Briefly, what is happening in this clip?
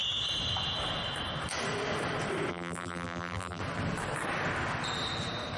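Table tennis ball being struck by paddles and bouncing on the table in a rally, echoing in a large sports hall over background chatter and play from other tables.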